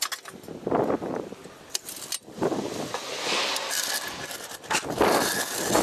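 Irregular metal clinks, clanks and scrapes from a long-handled floor jack being worked under the front of a car.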